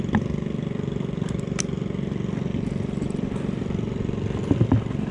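Small boat engine running steadily at constant speed, with a knock about half a second in and a few louder knocks near the end.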